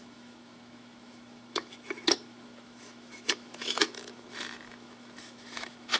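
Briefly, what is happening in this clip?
A plastic photocell eye handled and fitted onto a metal yard-light housing: scattered sharp clicks and brief scrapes of plastic on metal, over a faint steady hum.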